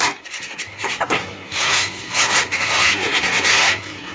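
Hand sanding on a wooden subwoofer cabinet: sandpaper rubbing in uneven strokes. There is a louder scrape right at the start, a short stroke just after a second, and steady rubbing from about two seconds in until near the end.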